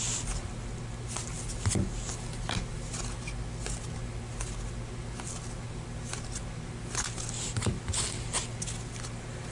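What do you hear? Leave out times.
Trading cards being handled and sorted by hand, sliding against each other, with four sharp clicks as cards snap or tap together.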